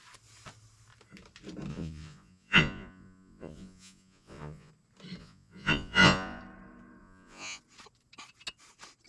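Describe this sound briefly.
Hand work on a heavy truck's front wheel hub.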